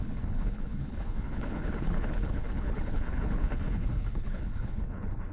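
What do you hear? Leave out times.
Mountain bike rolling down a dirt singletrack: steady wind buffeting on the camera microphone and tyre rumble, with occasional knocks and rattles as the bike hits bumps.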